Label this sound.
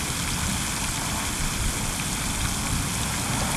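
ambient noise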